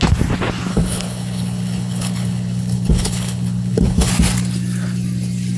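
Cat scrabbling about in a fabric cat tunnel: a few soft thumps and rustles, the loudest about two and a half seconds in and a quick cluster about three and a half seconds in, over a steady low hum.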